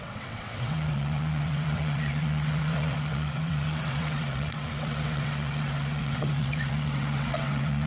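A steady low motor hum of two fixed pitches starts abruptly about half a second in and holds without changing.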